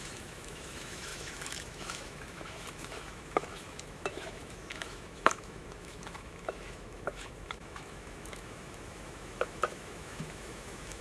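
Curry sauce sizzling in a frying pan over a wood fire while a wooden spatula stirs shell-on prawns, with scattered sharp clicks and knocks from the spatula and shells against the pan.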